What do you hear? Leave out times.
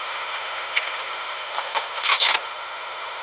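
Kitchen utensils, tongs and chopsticks, clicking and tapping against a wooden cutting board and a wooden bento box as food is lifted and packed. There are scattered single clicks.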